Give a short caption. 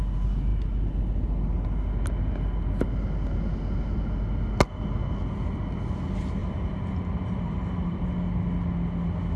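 Cabin noise of an E2 series Shinkansen running at speed.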